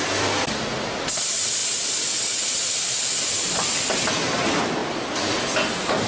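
Packing machine running, with a loud hiss of compressed air from its pneumatics starting about a second in and lasting some three seconds, then a shorter hiss near the middle.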